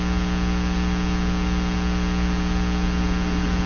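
Steady electrical mains hum in the recording, a low buzz of several even tones with a faint hiss under it.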